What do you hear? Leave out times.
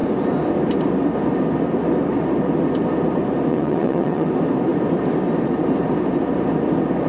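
Steady cabin drone of an Airbus A320-214 in flight, the hum of its CFM56 turbofan engines heard from inside the cabin at a window seat.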